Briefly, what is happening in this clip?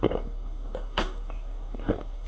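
A person drinking cola from a glass: a few gulps and swallows heard close up, as scattered soft clicks.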